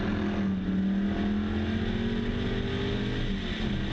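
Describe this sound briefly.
Sunbeam Tiger race car's Ford V8 at racing speed, heard from the open cockpit with wind noise.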